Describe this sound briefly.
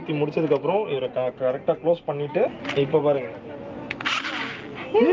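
A man talking.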